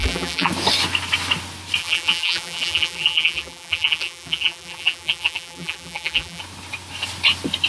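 Marker pen writing on a whiteboard: faint, short squeaky strokes, several a second, as letters are written out.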